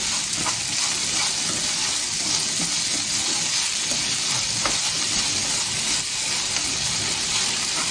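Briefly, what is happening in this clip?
Diced pork and onion sizzling steadily as they fry in a nonstick frying pan, with light scattered clicks of chopsticks stirring through them.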